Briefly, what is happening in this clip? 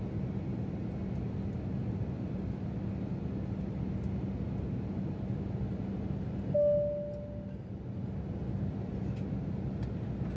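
Airliner cabin noise in flight: the steady rush of engines and airflow, with a low hum underneath.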